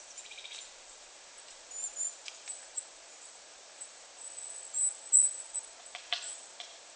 Lithuania, Utena, birdies in winter
little birdies picking food in wintery wood
15 January 2012, 13:30